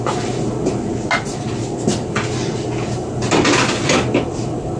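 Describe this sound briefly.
Closed electric waffle maker cooking, with a steady low hum and about half a dozen scattered sharp clicks and pops.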